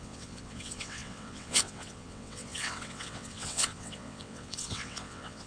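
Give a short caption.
Knife cutting and scraping through a small fish on a wooden cutting board as it is cleaned, making faint, irregular crunches, scrapes and taps.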